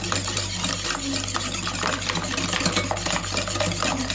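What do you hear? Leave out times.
Wire balloon whisk beating eggs and sugar in a ceramic bowl.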